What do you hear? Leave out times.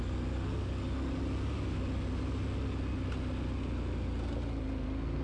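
A vehicle engine running under way, its pitch rising and falling a few times as the revs change.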